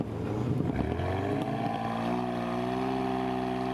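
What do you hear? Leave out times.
Performance car engines revving hard and accelerating away.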